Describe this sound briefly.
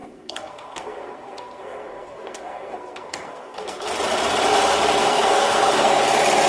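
Multi-needle embroidery machine starting a design: a short beep and a few clicks.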